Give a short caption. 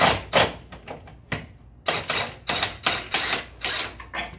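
Ratchet wrench clicking in about a dozen short, uneven strokes as the bolts holding a 2001 Lexus LS430's lower control arm are backed out.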